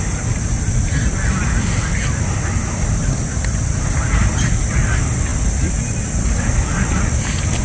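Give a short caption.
Steady high-pitched drone of insects in the trees, unbroken throughout, with faint distant chatter from the walking crowd underneath.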